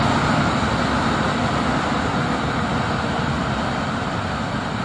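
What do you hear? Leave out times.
Yezdi Scrambler motorcycle running flat out at about 125 km/h, its engine buried under heavy wind rush on the camera's microphone.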